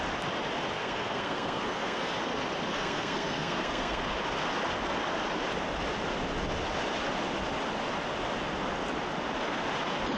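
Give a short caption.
Loud, steady rush of whitewater rapids around a kayak running them, with splashing from the paddle strokes.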